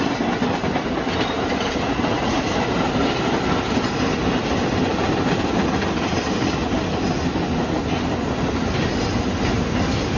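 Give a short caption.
New York City subway train running past close by.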